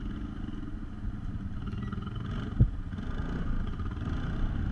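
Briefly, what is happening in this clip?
ATV engine running while riding.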